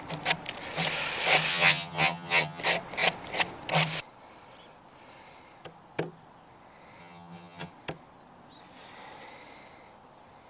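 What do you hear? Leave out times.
Rapid repeated strokes of a hand tool on the wooden Victrola cabinet, coming in three bursts.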